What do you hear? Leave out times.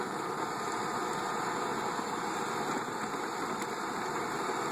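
Compact tractor's engine running steadily under load, driving a Lewis chain drainage trencher that cuts a narrow trench and carries the soil up its elevator.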